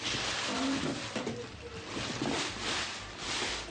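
Plastic packaging and a cardboard box rustling and scraping with irregular crinkles as a packed inflatable water slide is pulled out of its box.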